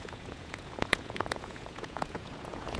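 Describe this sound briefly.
Light rain: a faint steady hiss with scattered single drops ticking on nearby surfaces.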